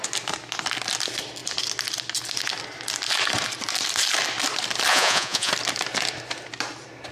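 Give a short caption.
Trading card pack wrappers crinkling and tearing as hockey card packs are opened, with cards sliding and tapping against each other as they are sorted.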